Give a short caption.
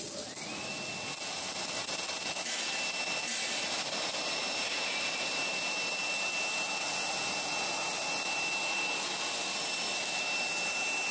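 Gantry automatic submerged-arc welding machine welding a steel beam.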